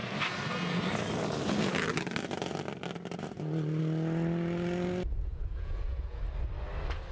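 Rally car engines on a gravel stage, in several cut-together takes: an engine faint under gravel and road noise, then a steady engine note climbing slowly as a car accelerates, then a deep low engine rumble as another car comes toward the microphone.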